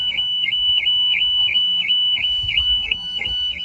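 Car alarm sounding: a loud warbling tone that dips and rises about three times a second, with a split-second gap near the end. It was set off by accident from the key fob in a pocket.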